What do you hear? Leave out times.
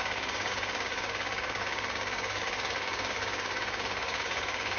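Cine film projector running: a steady, rapid mechanical clatter from the film advance and shutter, with constant hiss.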